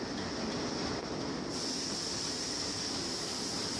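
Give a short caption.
Train running on the rails: a steady rumble of wheels on track.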